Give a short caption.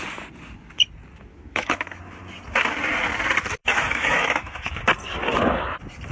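Skateboard wheels rolling on a concrete skatepark surface, broken by repeated sharp clacks of the board popping and landing.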